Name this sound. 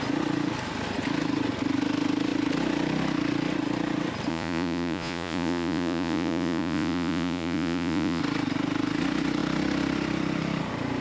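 motorcycle engine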